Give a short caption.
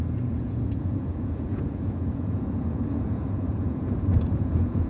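Steady low road rumble inside the cabin of a moving car.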